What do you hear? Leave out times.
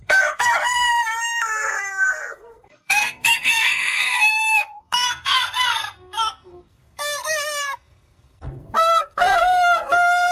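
Roosters crowing, about a dozen crows from several different birds one after another.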